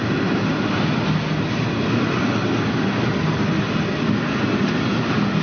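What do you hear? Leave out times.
Long string of coal hopper wagons rolling past close by: a steady rumble and clatter of the wagons' wheels on the track.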